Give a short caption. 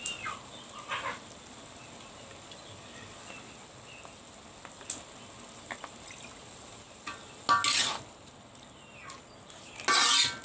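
A utensil stirring and scraping in a pan of stir-frying water spinach, with a soft sizzle and scattered clinks.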